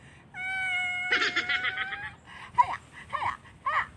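People yelling and laughing. One long, high, held cry comes first, with laughter over its second half, then several short rising and falling whoops near the end.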